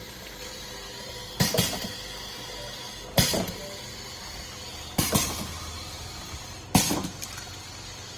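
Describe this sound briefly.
Pneumatic double-head piston filling machine cycling continuously, filling with water.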